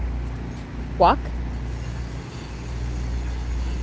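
Steady low rumble of downtown traffic noise outdoors, with a woman giving one short spoken command about a second in.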